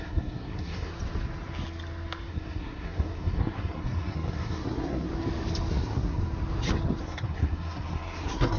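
Honda outboard motors running steadily at trolling speed, a constant engine tone over the rush of the wake and wind. A few sharp knocks sound during it.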